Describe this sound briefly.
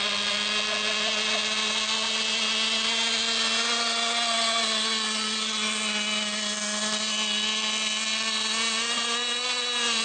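Radio-controlled nitro boat's small glow-fuel engine running at speed across the water.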